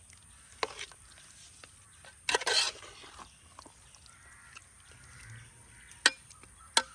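Metal spoon stirring thick gravy in a metal cooking pot: sharp clinks of the spoon against the pot, one about half a second in and two near the end, and a short louder scrape around two and a half seconds in.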